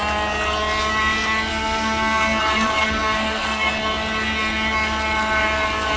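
Electric motor of a small radio-controlled racing boat (ProBoat 9-inch drive on a 2S LiPo) running at speed, giving a steady high whine as the boat circles on the water.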